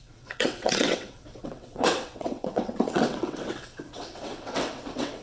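Die-cast toy cars and a plastic compartment case being handled and moved: a run of rattling, clacking and scraping, with a sharp knock about one and a half seconds in.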